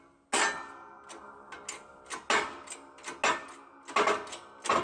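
About six sharp, ringing metal clangs, roughly one a second, the one about half a second in the loudest. They come from a rust-seized CV axle stub being forced out of the front wheel bearing and steering knuckle in a 20-ton shop press.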